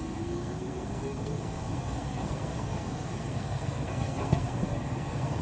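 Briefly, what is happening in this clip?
Kobe Electric Railway electric train running through the station.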